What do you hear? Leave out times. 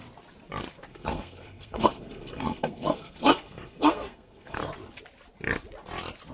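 Domestic pigs grunting in a string of short grunts.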